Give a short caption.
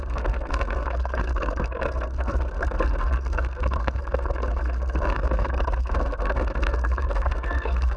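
Steady rumble of wind buffeting the camera microphone, mixed with the rattle of a dog-drawn rig rolling fast over a rough grassy forest track.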